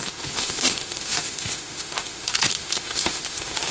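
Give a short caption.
Plastic shrink wrap being torn and peeled off a cardboard trading-card hobby box, crinkling in quick, irregular crackles.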